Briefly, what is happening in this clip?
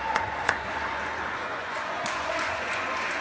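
Table tennis rally.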